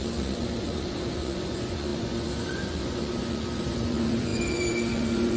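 Hydraulic pump unit of a Y81T scrap metal baler running with a steady hum, with a few brief high-pitched squeals about two and a half and four and a half seconds in.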